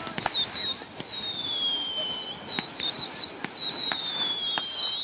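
Fireworks going off: several overlapping whistles that glide up and down in pitch, over a scatter of sharp pops and crackles.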